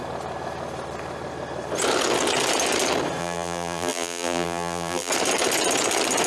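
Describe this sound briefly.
Kenworth T440 feed mixer truck's diesel engine idling steadily.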